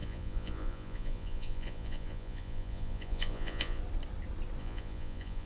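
A lock pick working the sliders of a Fontaine five-slider French tubular lock: small, irregular metallic clicks and light scraping as the sliders are nudged up and down under tension.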